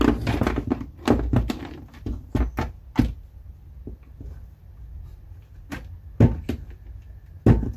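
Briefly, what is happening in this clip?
Irregular clicks and knocks of small plastic and metal fuse box parts being handled and pressed into place.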